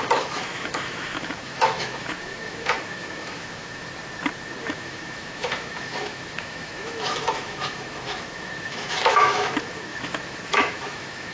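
Irregular knocks, clicks and scratches of a cat playing on a cat tree: claws catching on the sisal post and paws and body knocking on the wooden platforms, with a louder cluster about nine seconds in and another knock a second later.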